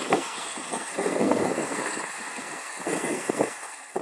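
Fountain jets pouring and splashing into the basin: a steady rush of falling water, swelling louder at times.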